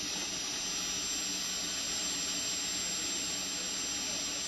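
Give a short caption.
Turbine engine of the Blackbird turbine-hybrid car running at steady speed after spooling up: a steady high-pitched whine over a loud rushing exhaust blast.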